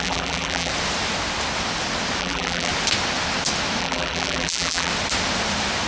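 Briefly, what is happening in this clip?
Wood fire crackling: sharp, irregular pops over a steady hiss.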